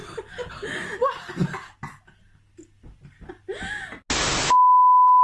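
Two young women laughing, followed by a short burst of TV static and then a loud, steady, high-pitched test-tone beep from a 'technical difficulties' colour-bars screen, which cuts off abruptly.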